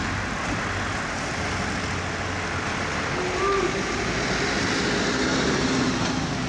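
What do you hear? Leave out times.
Distant BK 117 rescue helicopter approaching, a faint steady engine drone mixed with road traffic.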